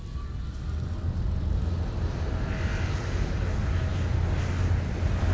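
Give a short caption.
Jet airliner engines: a low rumble that swells steadily louder.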